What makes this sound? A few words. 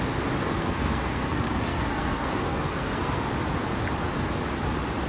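ambient noise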